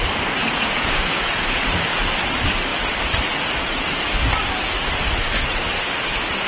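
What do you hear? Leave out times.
Shallow rocky stream rushing steadily over stones.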